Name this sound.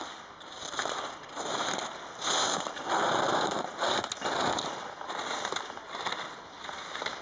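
skis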